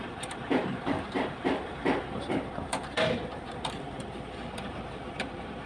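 A thin metal pick scraping and clicking in the relay socket terminals of a truck's fuse and relay box. There is a quick run of short scrapes for about three seconds, with two sharper clicks near the end of the run, then only a faint steady hiss. The loose socket terminals are being pinched tighter to cure a loose contact.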